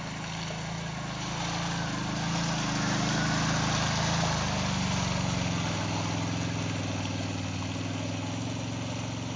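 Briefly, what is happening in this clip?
ATV (quad bike) engines running as the quads wade through deep muddy water, one growing louder as it comes close.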